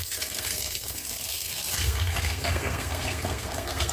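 Tap water pouring steadily into a plastic basin of wet laundry being rinsed, splashing onto the clothes and basin.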